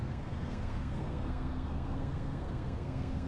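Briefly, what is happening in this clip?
Ikarus EAG E94 city bus under way, heard from inside the passenger cabin.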